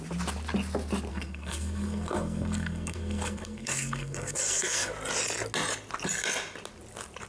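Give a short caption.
Metal fork and spoon clinking and scraping against a ceramic plate as noodles are stirred and twirled, in scattered sharp clicks.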